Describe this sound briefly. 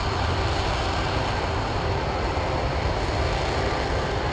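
RS-25 liquid-hydrogen/liquid-oxygen rocket engine firing on a test stand during a certification static fire: a steady, dense rushing noise from the engine running at sustained thrust.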